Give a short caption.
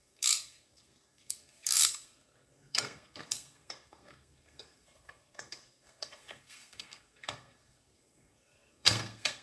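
Hands working on a Stihl MS210 chainsaw's plastic housing and top cover: scattered clicks, taps and knocks of plastic and tools.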